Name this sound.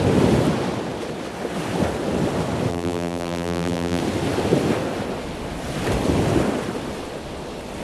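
ocean surf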